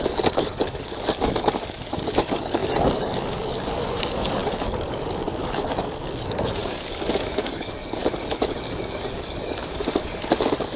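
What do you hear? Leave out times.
Riding an electric bicycle: steady wind buffeting on the microphone and tyre-on-road rumble, with frequent knocks and rattles over bumps.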